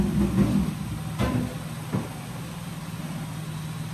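Steady mechanical hum of a commercial kitchen's extraction hood fan, with a few sharp clanks of cookware in the first half.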